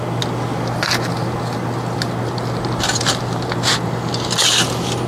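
A few short, quiet scrapes and taps of a knife cutting into smoked beef short ribs on a cutting board, the loudest near the end, over a faint steady hum.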